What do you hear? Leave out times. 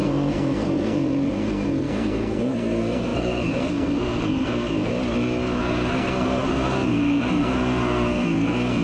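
Yamaha WR250F four-stroke single-cylinder dirt-bike engine under way on a trail.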